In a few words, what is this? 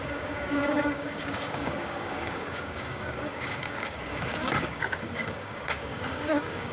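bees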